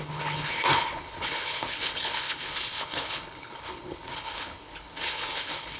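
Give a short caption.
Hands peeling the shells off steamed prawns.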